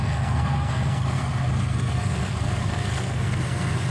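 CSX diesel-electric freight locomotives at the head of a double-stack container train, their engines giving a loud, steady low drone as they draw alongside at close range.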